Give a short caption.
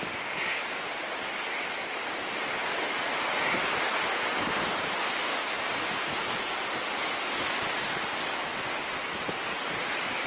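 Jet roar from an Airbus A350-941's two Rolls-Royce Trent XWB turbofans as the airliner passes low over the threshold, touches down and rolls out along the runway.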